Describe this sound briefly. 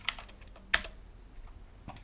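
Computer keyboard being typed on.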